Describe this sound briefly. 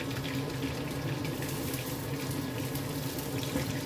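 Cornstarch-coated chicken pieces shallow-frying in hot oil in a wok: a steady sizzle with scattered small pops. A few sharp clicks of metal tongs against the pan.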